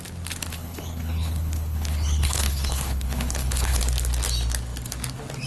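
Light, irregular clicks and scratches of a red claw crayfish's legs and claws on a tiled floor as it shifts and rears up, over a low steady hum.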